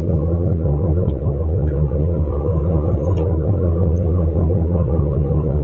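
Fishing boat's engine running steadily, a loud low rumble with a constant hum.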